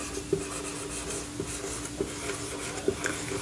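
Felt-tip marker writing on a whiteboard: faint, scattered short strokes of the pen tip on the board, over a low steady hum.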